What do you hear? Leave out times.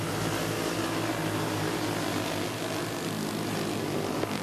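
Racing go-karts' small flathead engines running hard, several overlapping, their pitch rising and falling as the karts accelerate and lift through the turns.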